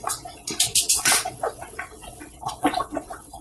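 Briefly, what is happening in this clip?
Spice containers being handled and shaken to season a pan of meat.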